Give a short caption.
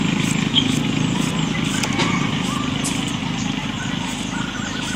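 Soft knife cuts slicing a cucumber by hand, faint under a low steady drone.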